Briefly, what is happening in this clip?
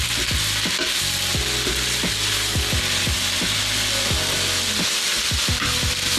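Baby spinach sizzling as it wilts in a hot frying pan, tossed with kitchen tongs that click against the pan now and then.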